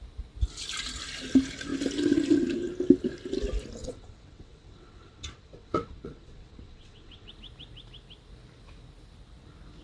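Water pouring and splashing for about three seconds, with a low tone rising in pitch beneath it. Then two faint knocks, and near the end a short fast run of faint ticks.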